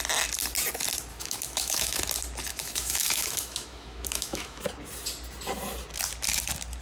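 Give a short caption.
Topps Chrome baseball card pack wrappers being torn open and crinkled by hand, in bursts of dense crackling.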